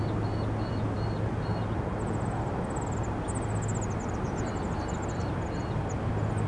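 Low steady hum of distant diesel freight locomotives idling at a stand. Over it, birds give a short repeated call twice and quick high chirps from about halfway in.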